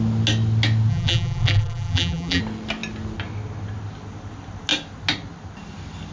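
Harbor Freight click-type torque wrench clicking as the cylinder head nuts are brought to final torque. There is a run of seven evenly spaced sharp clicks, about two and a half a second, then two more close together about four and a half seconds in, over a low hum that fades out about two and a half seconds in.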